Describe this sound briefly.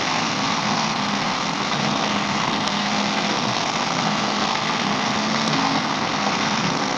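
Unlimited modified pulling tractor's engines running flat out during a pull, the pitch climbing in steps as the revs build.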